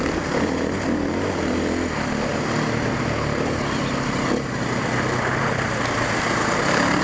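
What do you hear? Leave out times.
Dirt bike engine running under way on a rocky trail, its note rising and falling with the throttle.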